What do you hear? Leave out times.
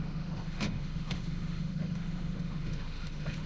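A small fishing boat's engine idling steadily, with a few sharp ticks over it.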